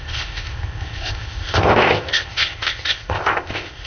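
Sandpaper rubbed by hand around the cut end of a 3/4-inch schedule 40 PVC pipe to knock off the burrs: a rasping rub about two seconds in, followed by a run of short scratchy strokes. A steady low hum sits underneath.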